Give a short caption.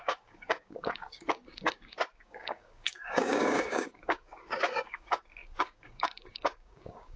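Close-miked eating: a person slurping up enoki mushroom strands and chewing them, with quick mouth clicks throughout and several longer slurps.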